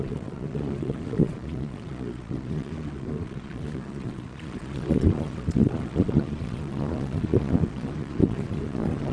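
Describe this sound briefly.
Wind buffeting the microphone: a low, rumbling noise throughout.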